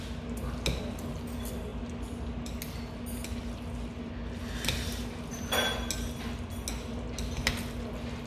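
Metal chopsticks clinking against a ceramic bowl and squishing through sauce-coated noodles as a bowl of jjajangmyeon is mixed, with a few scattered sharp clicks over a steady low hum.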